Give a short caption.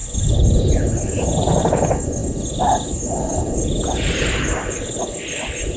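A steady, high, pulsing chorus of insects runs throughout, with short repeated bird notes and stretches of low wind rumble on the microphone.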